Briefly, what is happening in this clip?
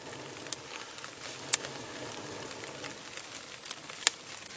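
Wood fire burning in a clay stove's firebox.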